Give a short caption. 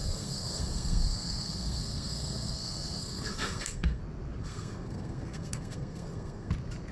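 Small electric heat gun's fan running with a steady high whine and low hum while heat-shrink tubing over wire connectors is shrunk.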